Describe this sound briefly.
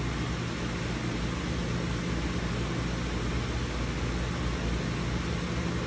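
Steady hum and hiss of a running machine, such as a room fan or air conditioner.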